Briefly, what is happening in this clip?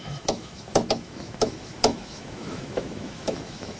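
Pen tapping and clicking against the surface of an interactive whiteboard as words are written on it.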